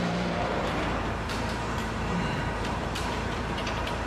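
Loud steady mechanical hum of shop background machinery that fades out about half a second in, leaving a quieter hiss with a few faint clicks and taps, then comes back near the end.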